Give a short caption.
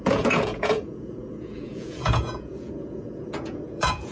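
A frying pan being handled and tilted on a gas hob to spread the oil, knocking and clattering against the stove grate a few times.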